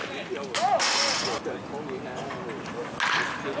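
One sharp crack about three seconds in as a pitched baseball is stopped at home plate, with a short rushing noise about a second in and men's voices chatting throughout.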